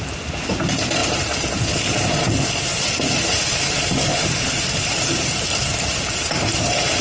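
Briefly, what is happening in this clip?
Food frying faintly in a nonstick pot.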